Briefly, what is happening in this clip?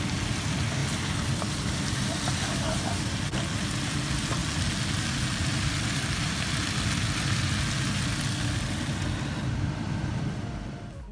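Steady loud rushing roar and hiss of chicken pan-frying over an outdoor burner, with an uneven low rumble beneath.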